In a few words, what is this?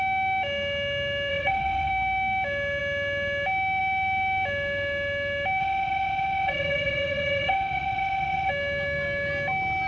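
crossing siren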